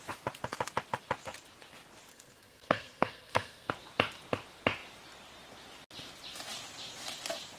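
Knife chopping on a wooden stump used as a chopping block: a fast run of light knocks that fades out in the first second and a half, then, after a pause, six sharp chops about a third of a second apart. Faint bird chirps in the outdoor background near the end.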